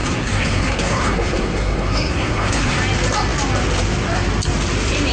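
Shop background noise: a steady low hum with faint distant voices, and small rustles and clicks of grocery packets handled in a plastic shopping basket, with one sharp click about four and a half seconds in.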